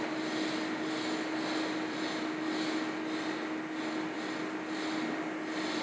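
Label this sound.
machine hum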